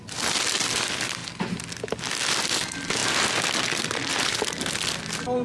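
Plastic wrapping on packaged bed pillows crinkling in several surges as it is handled and squeezed, with a sharp click about halfway through.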